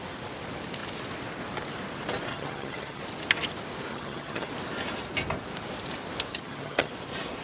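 Wind buffeting the microphone: a steady low rumble. A few sharp knocks cut through it, the loudest about three and a half seconds in and near the end, as the mutton legs are handled into a large aluminium cooking pot.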